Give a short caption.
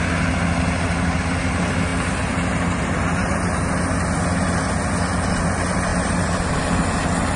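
Combine harvester running while harvesting wheat: a steady engine drone with a low hum and the rush of the threshing machinery.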